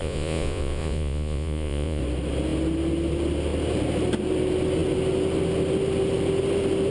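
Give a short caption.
Cab noise of a semi-truck tractor under way: the diesel engine and road noise run steadily.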